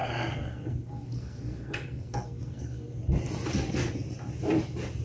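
A silicone spatula scraping thick soap batter from the inside of a stainless steel pot, with faint scattered taps and a dull knock about three seconds in, then a smaller one near the end.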